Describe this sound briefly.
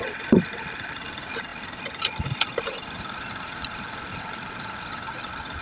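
Handling of cardboard pieces on a tabletop.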